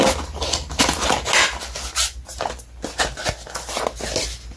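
Cardboard webcam box being turned over in the hands: a run of scrapes, taps and rustles of fingers on cardboard, the loudest a sharp knock about one and a half seconds in, stopping shortly before the end.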